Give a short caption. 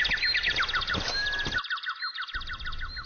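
Ambient wildlife calls.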